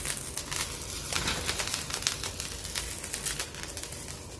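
Handheld spray firework burning, its sparks giving off a dense, irregular crackling and fizzing.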